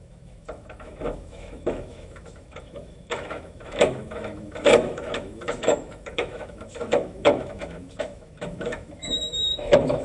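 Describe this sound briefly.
Metal gate being unlatched and opened: a run of sharp clanks, knocks and rattles.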